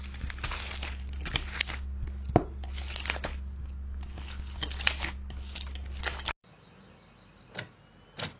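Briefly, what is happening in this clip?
Slime handled in three kinds in turn.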